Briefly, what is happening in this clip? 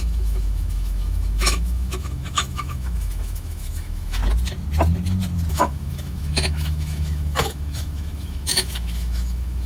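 Hand-held pipe cutter being turned around a thin-walled metal chime tube, scoring it: a dry scraping rub with scattered sharp clicks as cutter and tube knock together. The cutter is rusty, with rollers still frozen, so it slides on the tube rather than rolling.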